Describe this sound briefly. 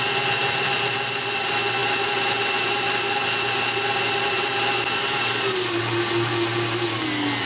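Electric mixer motor running with a steady whine.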